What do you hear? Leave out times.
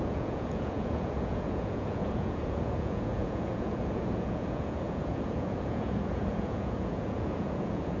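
Steady low rumble of a long metro-station escalator running, with a faint hum underneath, heard from on the moving escalator.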